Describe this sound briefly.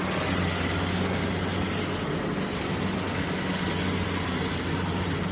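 Kubota DC-70 rice combine harvester's diesel engine running steadily at working speed while it cuts lodged rice.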